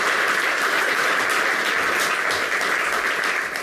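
Audience applauding: a dense, steady round of clapping from many people that starts to die down near the end.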